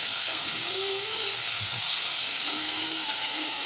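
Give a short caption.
Small pieces of sweet dough (Ugandan daddies) deep-frying in hot oil: a steady sizzling hiss.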